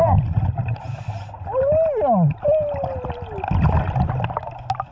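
Scuba diver breathing through a regulator underwater: a short hiss of inhalation about a second in, and low rumbling bursts of exhaled bubbles. Between about 2 and 3.5 seconds there is a muffled, voice-like sound through the mouthpiece that rises and then falls in pitch.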